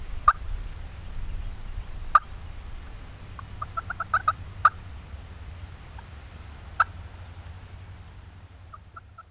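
Turkey yelps: single short notes a second or two apart, a quick run of about seven notes in the middle and a short run near the end, over a low steady rumble that fades away.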